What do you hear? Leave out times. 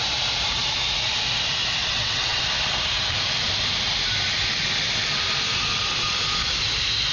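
CNC plasma cutter's torch cutting through metal plate: a steady hiss with a high-pitched edge that holds at an even level.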